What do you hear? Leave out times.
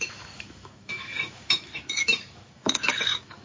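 Cutlery clinking and tapping against a dish while eating: a scatter of short clinks, some with a brief high ring.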